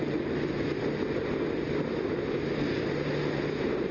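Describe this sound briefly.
Twin motors and propellers of a radio-controlled model plane, heard from the onboard camera.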